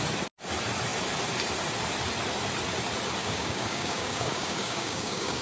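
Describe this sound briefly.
Small waterfall pouring into a rock pool.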